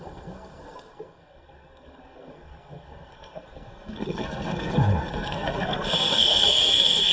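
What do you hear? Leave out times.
A scuba diver breathing through a regulator underwater.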